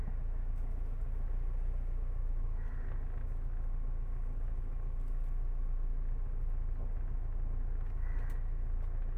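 Car engine running, a steady low rumble heard from inside the cabin as the car moves slowly through floodwater. A crow caws a few times over it, twice in quick succession near the end.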